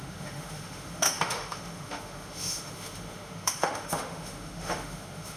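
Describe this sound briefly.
A glass jar and kitchenware being picked up and set down on a kitchen counter: several scattered light clinks and knocks.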